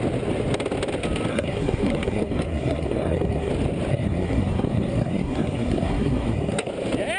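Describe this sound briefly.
Thunderhawk wooden roller coaster train running fast along its wooden track, a loud continuous rumble and rattle heard from the front seat with heavy wind rush on the microphone.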